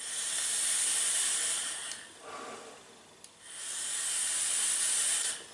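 Two long hissing draws, about two seconds each, on an e-cigarette with an Aromamizer rebuildable tank: air is pulled through a 0.28 ohm dual coil firing at about 45 W, direct-to-lung. Between the draws, and again near the end, comes a softer breath out as the vapour cloud is exhaled.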